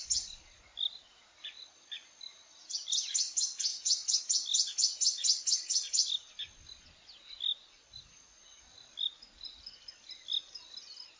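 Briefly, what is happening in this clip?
Wild birds calling, with insects buzzing behind.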